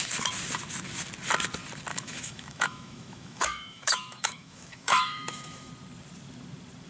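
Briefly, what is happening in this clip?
Hands rustling and smoothing out a newspaper, the paper crackling in short bursts.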